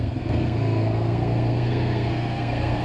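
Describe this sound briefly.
Yamaha Raptor 700R sport quad's single-cylinder engine, fitted with an aftermarket Monster exhaust, running under throttle while riding, its pitch rising and falling as the throttle opens and closes.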